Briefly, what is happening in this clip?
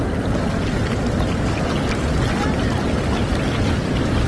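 Shallow ocean surf washing and swirling around wading legs, with wind on the microphone.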